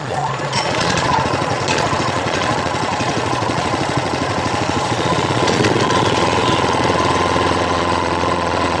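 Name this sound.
petrol engine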